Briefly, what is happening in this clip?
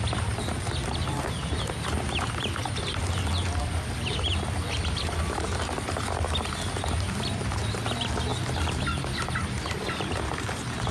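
A group of ducklings peeping in many short, high chirps, with their feet tapping and scrabbling on the bottom of a plastic basin.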